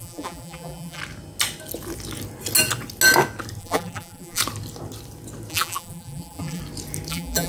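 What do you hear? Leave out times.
Close-up chewing and biting of stir-fried pork intestines and rice, with sharp clicks of a metal spoon and chopsticks against ceramic bowls scattered throughout.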